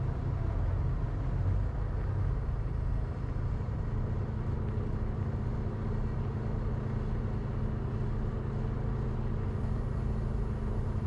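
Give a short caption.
A vehicle engine running steadily, a continuous low rumble.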